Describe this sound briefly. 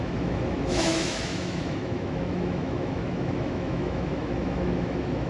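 Metro-North Budd M3A electric train approaching on the underground tracks: a steady low rumble and motor hum.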